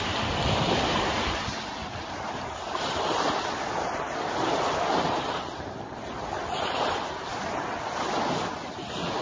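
Small waves washing up onto a sandy shore, the wash swelling and easing every few seconds, with some wind on the microphone.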